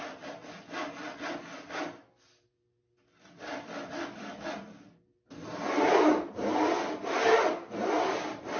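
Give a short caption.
Pine board being worked by hand. First comes a small wooden-bodied saw cutting the dado kerfs across the grain in quick short strokes, in three stretches.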